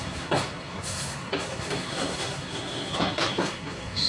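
Chalk writing on a blackboard: a series of short scratches and taps as the chalk strokes and lifts from the board.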